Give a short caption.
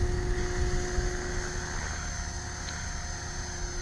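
Align T-Rex 500 electric RC helicopter spooling up.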